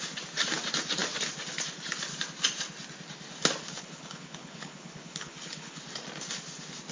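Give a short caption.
Cardboard packaging rustling and scraping as a drone battery's box is slid out of its paper sleeve, with scattered sharp clicks of card.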